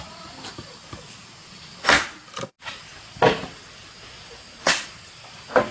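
Four sharp blows of a hand tool striking wood, the first about two seconds in and the rest roughly a second apart, with a few lighter taps before them.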